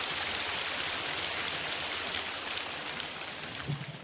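Audience applause in a lecture hall, a dense, steady clapping that eases slightly near the end.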